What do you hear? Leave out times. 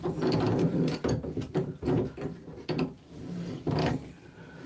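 Channel-lock pliers turning the forcing nut of a Moen cartridge puller, with metal creaking, scraping and clicking in irregular strokes as a stuck Moen 1225 shower cartridge is drawn out of its valve body.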